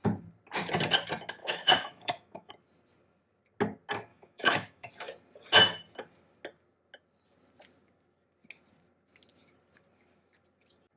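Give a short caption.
The threaded handle of an antique centrifugal dental casting machine's crank arm being twisted loose by hand.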